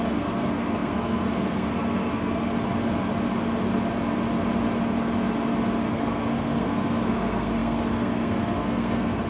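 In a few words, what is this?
locomotive engine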